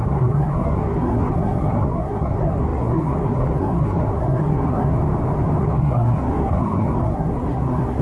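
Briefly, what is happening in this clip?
Cabin noise of a 2006 Ford F-150 with a 5.4-litre V8 driving on a paved road.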